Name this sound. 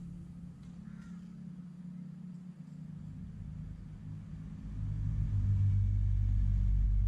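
vehicle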